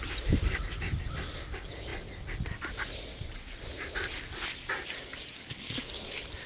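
Siberian husky panting and shifting about while a nylon sled harness is pulled over its head, with rustling of the straps and a few low thumps in the first couple of seconds.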